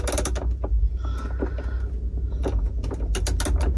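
A baitboat's metal propeller nut being tightened by hand on the motor shaft: a quick run of small clicks and taps at the start, a brief faint squeak about one and a half seconds in, then more clicks near the end, over a low steady hum.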